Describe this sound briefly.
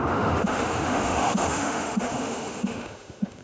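Footsteps on a wet asphalt path at a steady walking pace, about eleven steps.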